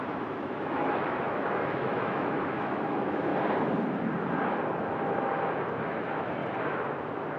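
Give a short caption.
Boeing 747-8 freighter's four GEnx turbofans running at high power on departure: a loud, steady jet roar.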